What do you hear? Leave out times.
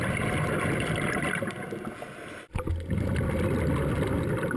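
A scuba diver breathing through a regulator underwater.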